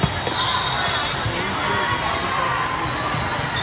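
Volleyball serve: a hand strikes the ball with one sharp slap about a quarter second in, followed by fainter ball contacts, over the steady din of voices in a large hall.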